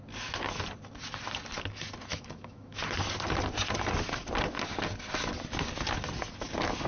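Crinkling and rustling of a stamped cross stitch kit being handled, with sharp clicks. It is sparse for about three seconds, then turns busy and continuous.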